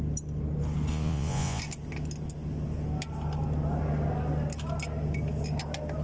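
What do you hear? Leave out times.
Scattered sharp metallic clinks and taps of a hand working tools and parts behind an engine's cooling fan, over a steady low hum.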